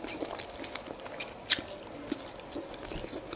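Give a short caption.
Close-miked chewing of soft boiled yam, with sharp wet mouth clicks scattered throughout.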